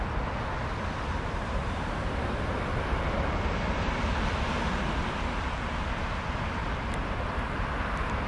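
Road traffic passing close by, a car and then a box van and a lorry, as a steady noise of tyres and engines over a constant low rumble.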